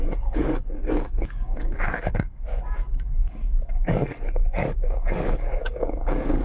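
Close-miked crunching of a block of coloured shaved ice being bitten and chewed, an irregular run of crisp crunches several times a second.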